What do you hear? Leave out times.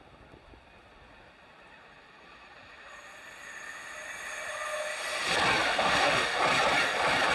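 An LNER InterCity 225 train, a Class 91 electric locomotive with Mk4 coaches, passing close at speed: a steady rush of wheels on rail with a high ring and a rhythmic beat of bogies over the rail joints.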